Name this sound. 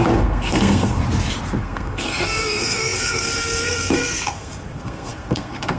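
electric screwdriver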